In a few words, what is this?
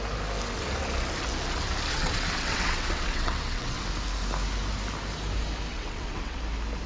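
vehicle tyres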